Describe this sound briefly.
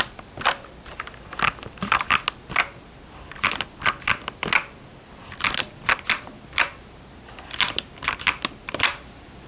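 Royal Kludge RK H81 gasket-mounted mechanical keyboard being typed on.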